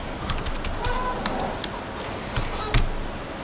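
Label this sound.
computer keyboard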